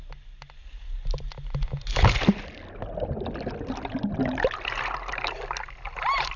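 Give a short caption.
Water splashing and sloshing right against an action camera held at the surface by a swimmer, with many irregular slaps and knocks of water on the camera.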